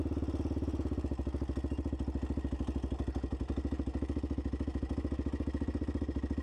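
ATV (quad) engine running steadily at low speed, a rapid, even pulsing with no revving, as the quad crawls slowly along a steep trail.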